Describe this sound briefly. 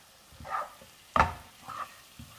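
Onion-tomato masala with quail eggs sizzling faintly in a nonstick frying pan.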